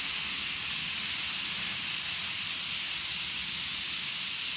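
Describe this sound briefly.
Golden Boat T12 touchless car wash machine blasting a car with high-pressure water jets.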